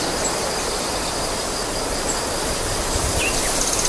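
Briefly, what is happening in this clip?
Outdoor ambience of wind over an open field, rising in gusts a few times. Small birds call over it.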